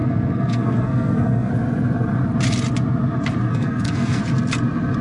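Steady hum of a Traeger pellet grill running, its fan droning without change. Metal tongs click sharply against the grill grate several times in the second half as chicken pieces are set down.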